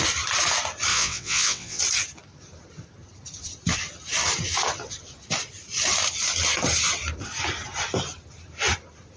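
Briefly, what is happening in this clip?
Hands crushing pressed baking soda blocks into loose powder: dry crunching and crumbling in bursts, with sharp snaps as pieces break.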